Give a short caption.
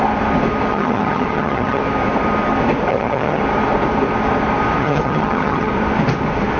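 Running noise heard inside a JR 205 series 600-subseries electric train motor car. The traction motors, fitted with external cooling fans, give a steady hum at an even speed over the rumble of the wheels on the rails, with a few light clicks.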